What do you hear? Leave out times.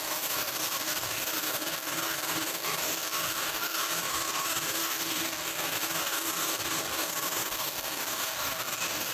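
Band saw running and cutting lengthwise through a wooden strip.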